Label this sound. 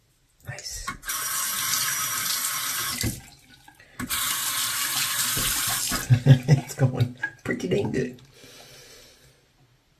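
water tap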